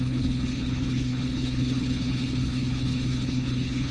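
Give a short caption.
Cessna 210's six-cylinder piston engine and propeller running steadily in flight, a constant low tone heard from inside the cabin.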